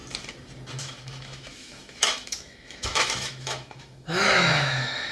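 Light crinkles and clicks of a small packet and the little plastic parts of a DIY candy kit being handled by fingers. About four seconds in comes a loud, exasperated sigh with a groan in it, at the fiddly job.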